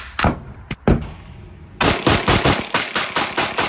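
A few sharp knocks of an object struck against a wooden block, then about two seconds in a fast string of pistol shots, about six a second, echoing in an indoor range.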